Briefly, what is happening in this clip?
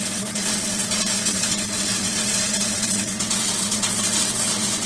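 Wire-feed welder arc crackling steadily as an exhaust pipe is welded, over a steady low electrical hum.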